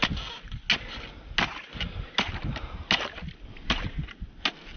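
Steel ice chisel striking and chipping ice around the rim of an ice hole, seven sharp blows at an even pace of about one and a half a second.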